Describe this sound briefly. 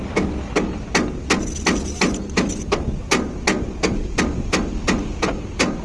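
Hammering.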